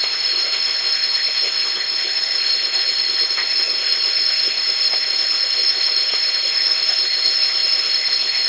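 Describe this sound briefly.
Steady tropical forest ambience: insects droning at a constant high pitch over an even rushing hiss, unchanging throughout.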